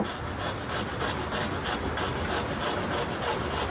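Hand sawing with a cheap coping saw, cutting sideways across a piece of MDF: quick, even strokes, about four or five a second. The thin blade has too much play and bends in the cut.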